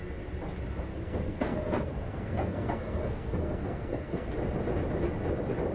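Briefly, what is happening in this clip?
Kintetsu 2800 series motor car Mo 2815 pulling away and running, heard from inside the car.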